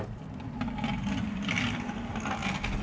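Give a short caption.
Rustling and small clinks of bolts and washers being picked out of a plastic bag.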